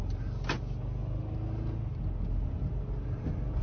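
Chrysler Town & Country minivan's V6 engine pulling under acceleration, heard from inside the cabin, with one sharp click under a second in. The driver notes a slight miss at low revs that clears above about 2,000 rpm, which he puts down to it probably needing a tune-up.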